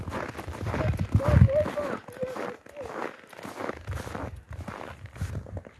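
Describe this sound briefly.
Footsteps crunching through deep snow at a walk.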